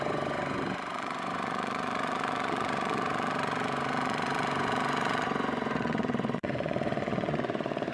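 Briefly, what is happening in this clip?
Single-cylinder diesel engine of a two-wheel walking tractor running hard under load as it pulls a loaded trailer through deep mud, its chugging note rising and falling in pitch several times, with a few abrupt jumps.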